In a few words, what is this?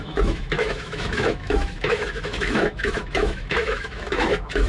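spoon and bowl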